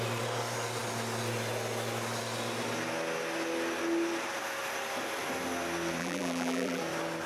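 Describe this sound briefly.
Electric sander running on hardwood edges, with a dust-extractor hose attached, making a steady whirring hiss.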